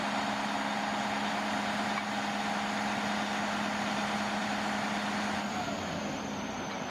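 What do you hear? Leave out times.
Freightliner M2 114SD's diesel engine running steadily while the Fassi knuckleboom crane's hydraulics fold the boom, with a steady hum and whine.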